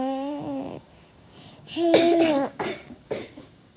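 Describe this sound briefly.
Wordless voice sounds.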